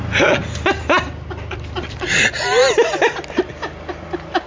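A woman laughing and giggling in short bouts, with no words.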